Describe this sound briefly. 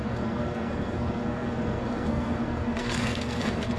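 Kitchen clatter of metal utensils, a mesh skimmer and a steel bowl of ice water: scattered clinks and knocks as blanched peaches are moved into the ice bath, over a steady low hum.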